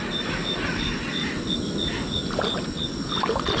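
Night-time dockside ambience: water lapping against the dock under an even hiss, with a thin high chirp repeating about three times a second, typical of an insect, and a few faint clicks near the end.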